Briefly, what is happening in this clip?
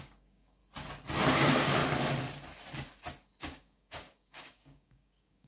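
Biscuits being crushed inside a plastic bag by hand and with a wooden rolling pin: short crunches and crinkles.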